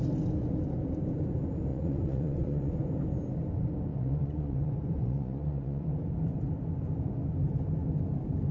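Car driving on a paved road, heard from inside the cabin: a steady low rumble of engine and tyre noise.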